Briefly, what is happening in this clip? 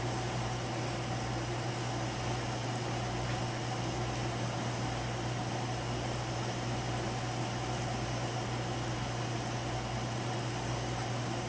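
Salted water at a rolling boil in a stainless steel saucepan on a gas burner, bubbling steadily over a steady low hum.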